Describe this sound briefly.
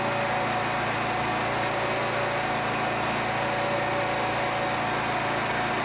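Harbor Freight Predator 8750-watt inverter generator running at a steady speed.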